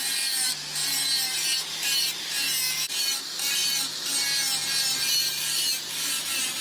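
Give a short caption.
A string of hand-hammer blows on the steel sickle blade lying on the anvil.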